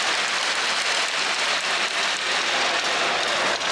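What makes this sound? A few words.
applause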